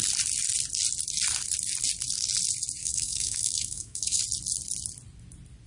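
Thin dichroic cellophane film being crinkled and crumpled up between the fingertips: a dense run of fine crackles that thins out near the end.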